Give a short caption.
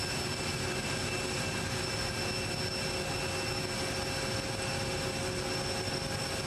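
Jet aircraft engines running on the apron: a steady rushing roar with a high, unchanging whine over it.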